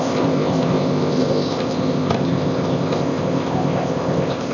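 Scania L94UB bus's diesel engine running at a steady speed, heard from inside the passenger saloon as an even drone that neither rises nor falls.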